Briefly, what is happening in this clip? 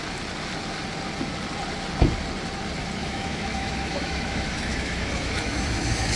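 A motor vehicle approaching on the road, its engine and tyres growing steadily louder.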